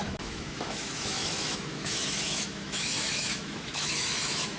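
Aerosol cooking spray hissing in four short bursts of about half a second to a second each as bowls are greased.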